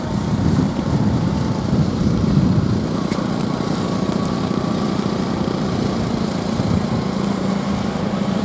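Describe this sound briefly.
Road traffic engines, mainly goods trucks, running steadily as they pass.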